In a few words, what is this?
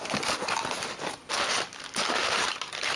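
packing material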